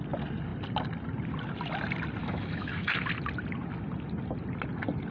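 Seawater sloshing and lapping around a person wading waist-deep while handling a bamboo-framed fishing net, with scattered small splashes, the sharpest about two and a half seconds in.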